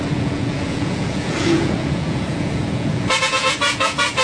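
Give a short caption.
Lorry driving on the highway: steady engine and road noise with a constant low hum.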